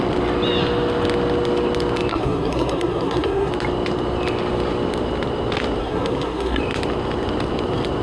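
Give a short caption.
Wood campfire of fine sticks burning hard, crackling with irregular sharp pops over a steady rush of flame.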